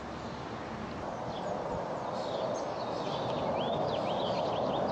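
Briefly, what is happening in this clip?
Jet noise from a US Navy Blue Angels F/A-18 Hornet, a rushing sound that grows steadily louder as the jet approaches.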